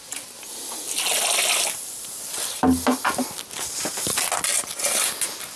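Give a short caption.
A steel spade scraping and digging into damp soil and compost on a dirt floor as the pile is turned, in irregular sharp scrapes and knocks.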